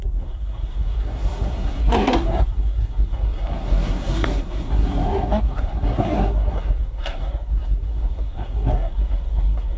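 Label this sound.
rumble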